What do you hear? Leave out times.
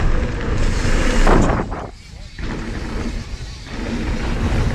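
Wind rushing over the camera microphone and a full-suspension mountain bike's tyres rumbling over a dirt downhill trail at speed. The noise drops away briefly several times.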